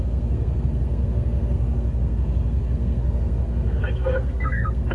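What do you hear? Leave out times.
Cat D11T dozer's diesel engine idling, a steady low drone heard from inside the cab.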